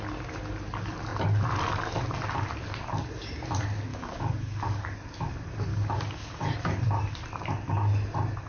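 Thick fish curry boiling in a pot, bubbles bursting in low, repeated blurps about once or twice a second, as coconut milk is poured in.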